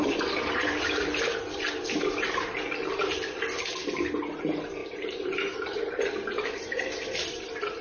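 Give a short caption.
Water running from a tap into a bathroom sink, with repeated splashing as water is scooped onto the face to rinse off after a shave.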